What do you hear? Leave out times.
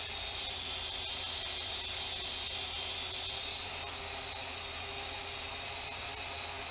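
Small quadcopter drone's electric motors and guarded propellers whining steadily, creeping slowly higher in pitch and louder as the throttle is raised.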